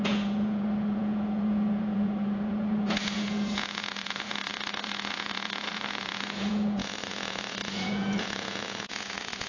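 MIG welder tack-welding steel brackets onto the frame: the arc crackles and spits in two stretches, from about two and a half seconds in to about seven, and again from about seven and a half seconds in, over a steady low hum.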